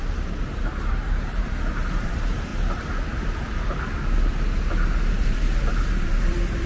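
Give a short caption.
Steady city street traffic: cars, buses and trolleybuses driving along a busy avenue with a constant low rumble.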